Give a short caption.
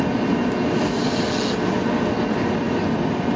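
Cabin noise of a Boeing 737-800 taxiing after landing: a steady low rumble, with its CFM56-7B turbofan engines running at idle and giving a faint steady whine.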